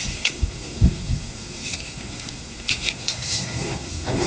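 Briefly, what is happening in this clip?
Sheet of origami paper being handled and folded by hand: irregular crisp crinkles, rustles and creasing strokes in short clusters with pauses between, as the paper is turned over and pressed flat against the tabletop.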